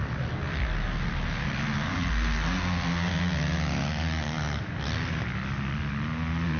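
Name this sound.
motorcycle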